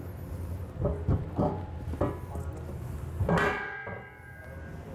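Steel fifth-wheel hitch base and bed rails knocking together as they are shifted into place: a few light clunks, then a louder metal clang about three and a half seconds in that rings briefly.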